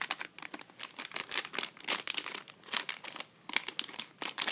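Crinkling of a Littlest Pet Shop blind-bag packet being handled and worked open, in quick irregular crackles that grow busier and louder near the end.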